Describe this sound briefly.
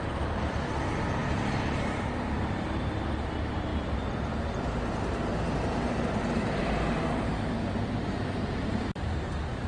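Heavy road traffic passing steadily.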